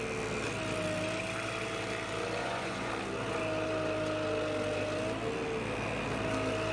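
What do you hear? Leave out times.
Baumalight Stump Blaster 3P24, a tractor PTO-driven stump grinder, grinding a stump.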